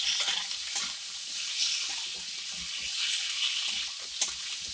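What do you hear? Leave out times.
Potatoes and tomatoes with ginger paste sizzling in hot oil in a metal kadai as a metal spatula stirs them, scraping and knocking against the pan several times.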